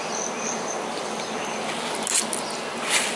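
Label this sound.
cutlery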